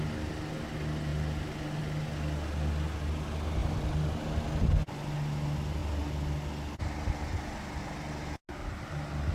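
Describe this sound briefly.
Metal engine parts and tools being handled, with scattered clinks and knocks.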